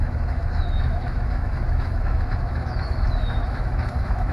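Outdoor ambience: a steady low rumble, with three short, faint, high chirps that fall in pitch, one about a second in and two close together near three seconds.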